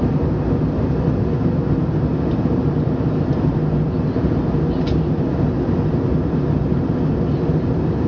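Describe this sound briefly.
Jet airliner cabin noise in cruise flight: a loud, steady rush of engine and airflow with a low, even hum, heard from a window seat inside the cabin.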